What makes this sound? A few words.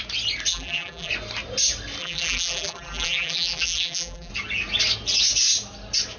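candy wrapper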